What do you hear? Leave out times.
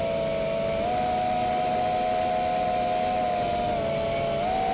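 Multirotor FPV drone's electric motors and propellers whining loudly, heard from the onboard camera. The pitch drops and climbs with the throttle.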